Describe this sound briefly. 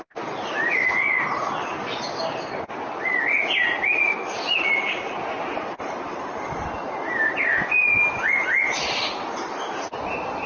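Songbirds singing.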